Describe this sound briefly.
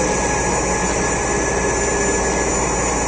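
Steady mechanical drone of machinery running while a C-5 Galaxy's main landing gear is cycled on jacks in a gear swing.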